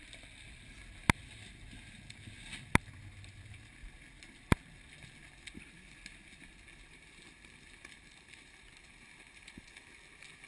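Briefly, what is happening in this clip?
Underwater water noise picked up by a freediver's camera.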